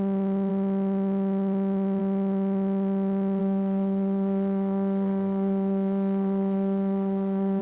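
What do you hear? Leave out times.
A steady electrical hum with a row of higher overtones, unchanging throughout: line hum on the audio of a video feed with no signal.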